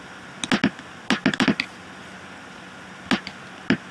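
Sharp computer input clicks, about nine in all, coming in quick pairs and a short cluster during the first two seconds, then two single clicks near the end, over faint room hiss.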